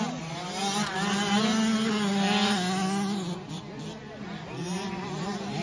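Dirt bike engines running, their pitch rising and falling as the throttle is worked.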